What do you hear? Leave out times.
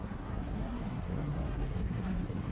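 Heavy wind buffeting over the microphone of a camera on a motorcycle rider at road speed, a loud, steady low rush, with the motorcycle running underneath it.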